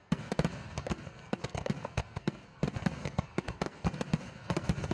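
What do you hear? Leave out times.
Fireworks display.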